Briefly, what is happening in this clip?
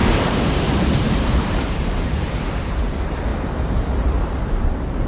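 A loud, even rushing noise with a low rumble underneath; it starts abruptly and slowly eases off.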